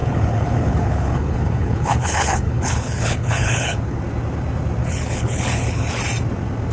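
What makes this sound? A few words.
air blow gun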